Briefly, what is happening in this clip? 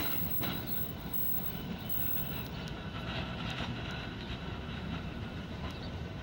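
Electric open-top Blackpool Boat tram pulling away and passing close by, its motors and steel wheels rumbling and clattering on the street rails, with a few clicks and brief ringing tones.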